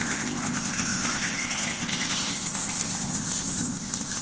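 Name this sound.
model train motor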